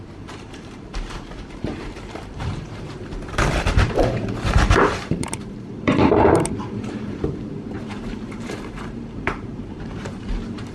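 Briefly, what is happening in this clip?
A knife cutting through the base of a Chinese (Napa) cabbage on a wooden cutting board.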